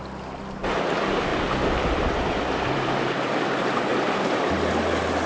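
Shallow river current rushing and splashing close to the microphone, a loud steady rush that starts abruptly about a second in.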